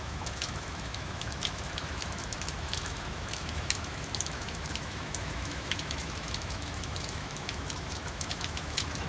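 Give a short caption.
Steady rain falling, with many sharp, close drop impacts ticking irregularly over the even hiss.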